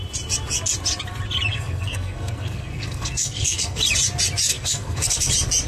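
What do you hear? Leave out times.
Budgerigars chattering, with brief chirps and quick runs of sharp clicks.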